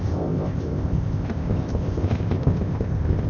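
Street ambience: a steady low traffic rumble with faint, indistinct voices of passers-by.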